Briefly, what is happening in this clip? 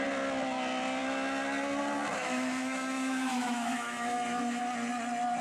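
The 1.6-litre naturally aspirated four-cylinder engine of a LADA 2101 race car, held at high revs under full load, with tyres squealing at times. The note holds steady, sags and wavers, and jumps abruptly a few times.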